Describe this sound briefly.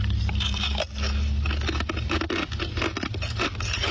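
Hard ice being bitten and chewed close to the microphone: dense, crisp crunches and crackles in quick succession, over a steady low hum.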